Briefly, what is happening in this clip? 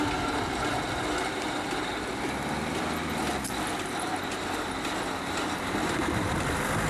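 Peugeot hatchback driving over the level crossing and passing close by.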